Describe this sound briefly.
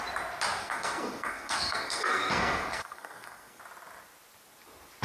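Table tennis rallies: a plastic ball struck by rubber-faced paddles and bouncing on the table, a quick run of sharp clicks.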